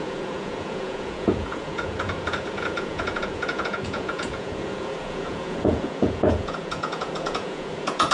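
Light clicks, taps and knocks of hand work on an RC car's motor mount, driving in the mount screws on the brushless motor while setting the pinion-to-spur gear mesh. Three louder knocks come about five and a half seconds in, and quick runs of small clicks follow near the end.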